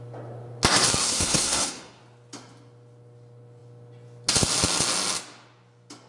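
MIG welder laying two short tack welds, about a second each, joining a steel boxing plate to a Jeep pickup's frame rail: the arc crackles sharply for each tack, with a steady low hum between them.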